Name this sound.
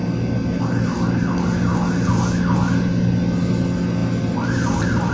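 hum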